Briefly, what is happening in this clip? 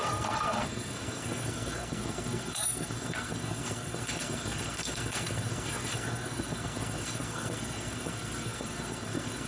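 A spoon knocking and scraping vegetables out of a plastic bowl into a wok.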